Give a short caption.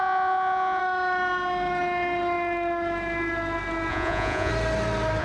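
Federal Q mechanical siren on a fire truck winding down, its wail sliding slowly and steadily lower in pitch and fading. Under it.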